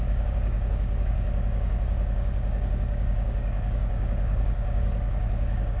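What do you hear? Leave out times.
Harley-Davidson Low Rider ST's Milwaukee-Eight 117 V-twin on its stock exhaust, just started and idling.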